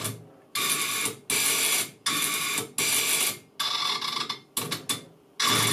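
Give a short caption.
Tornado-S missile vane servo motor running in a rapid series of short bursts, each a buzz with a steady whine in it, as the control board drives the vane to new angles.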